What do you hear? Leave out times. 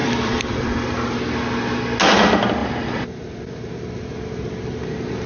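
A metal sheet pan is pulled off an oven rack with light clicks and rattles.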